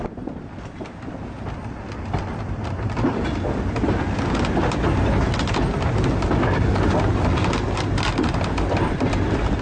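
Railway brake van rolling slowly over yard track: a steady low rumble with frequent clatter, knocks and creaks from the wheels and the van's body, growing louder about three and a half seconds in.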